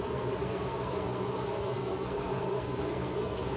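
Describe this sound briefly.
Hanvey Bathing Beauty power bathing system running steadily: its pump hums while the nozzle sprays shampoo water onto a dog's coat.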